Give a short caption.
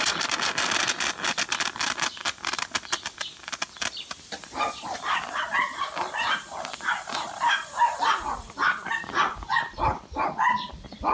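A dog barking repeatedly in short calls.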